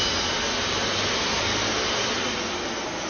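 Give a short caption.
Xerox DocuColor 250 colour laser printer running.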